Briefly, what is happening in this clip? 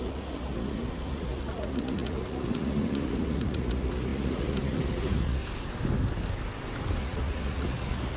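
Wind buffeting an action camera's microphone while riding a bicycle along a city road, a steady loud low rumble with traffic noise underneath.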